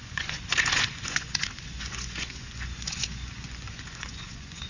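Clear plastic grafting strip crinkling and rustling as it is wrapped and tied around a mango graft, with a louder burst of crinkling about half a second in.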